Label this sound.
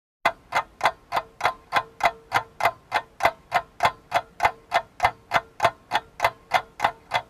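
ticking clock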